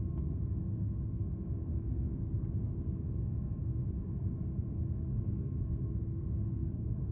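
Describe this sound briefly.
Airliner cabin noise on descent: a steady roar of engines and rushing air, with a few steady tones from the engines.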